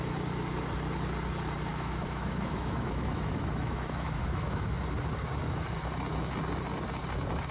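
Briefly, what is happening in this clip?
A vehicle's engine running steadily on the move, over a haze of road and wind noise.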